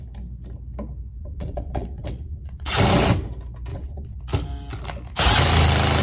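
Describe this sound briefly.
Milwaukee Fuel brushless cordless driver running in short bursts to drive the terminal screws of an electrical outlet, with a high motor whine.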